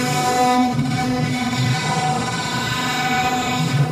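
CNC router spindle running with its end mill cutting into a wooden board: a steady whine over the rasp of the cut.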